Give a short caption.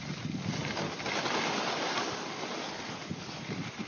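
Skis scraping and carving on hard-packed snow, the noise swelling and fading turn by turn, with wind rushing over the microphone.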